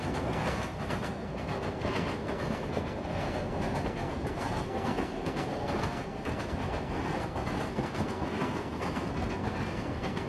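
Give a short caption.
Freight train of coil steel cars rolling past: a steady rumble of steel wheels on the rails with a continuous clickety-clack as the wheels pass.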